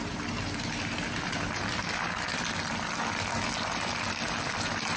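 Cooked rice tipped into a hot wok of fried noodles and vegetables and crumbled by hand, a soft sizzle and rustle that grows louder about two seconds in, over a steady low hum.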